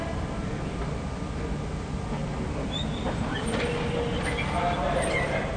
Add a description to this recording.
"Round midnight at spring equinox in the time of COVID19" Soundscape, Chapter XVII of Ascolto il tuo cuore, città, I listen to your heart, city, Saturday March 21th - Sunday 22nd 2020. Fixed position on an internal terrace at San Salvario district Turin, eleven days after emergency disposition due to the epidemic of COVID19. Start at 11:38 p.m. end at OO:37 a.m. duration of recording 59'17''.